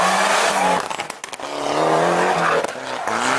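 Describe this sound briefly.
Rally cars driven hard through tarmac corners, one after another. The engine notes rise and fall with throttle and gear changes.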